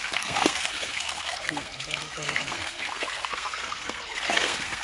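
A mass of netted fish thrashing at the water's surface, giving a continuous splashing and spattering of water.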